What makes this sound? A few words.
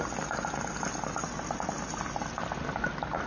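water pipe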